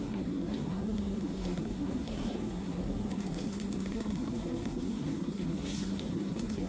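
Meat sizzling on a Japanese tabletop barbecue grill, a steady frying hiss with scattered pops and crackles.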